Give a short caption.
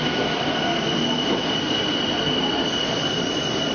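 Odakyu 30000 Series EXE limited express electric train rolling slowly along the platform, wheels clattering over rail joints under a steady rumble.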